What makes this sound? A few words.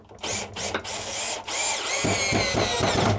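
cordless drill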